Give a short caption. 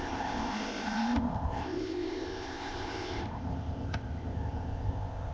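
Nissan Pulsar GTi-R's turbocharged 2.0-litre four-cylinder heard from inside the cabin, accelerating with rising pitch.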